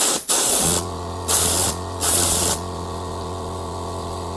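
Tekiro air duster gun fired in four short blasts of air in quick succession, regulated to 50 psi. From about a second in, a steady motor hum sets in: the air compressor running.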